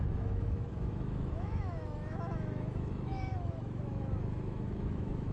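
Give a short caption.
Steady, loud low rumble of wind and road noise on a moving phone microphone riding alongside a bicycle.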